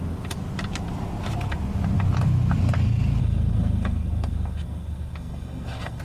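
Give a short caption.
Paper crinkling and creasing in short sharp clicks as a sheet of origami paper is folded by hand.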